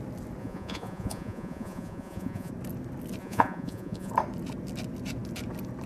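Wooden spoon scraping and tapping as raw ground meat is spread on a tortilla in a skillet, with two sharper knocks that ring briefly, about three and a half seconds in and again a second later, and light ticking after them.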